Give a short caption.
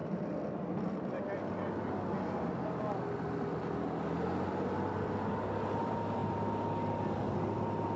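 Motorboat engine running at speed on a rigid inflatable boat, a steady drone over the rush of wind and water.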